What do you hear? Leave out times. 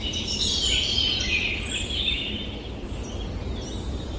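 Chorus of many small birds chirping and twittering without a break, over a steady low background rumble.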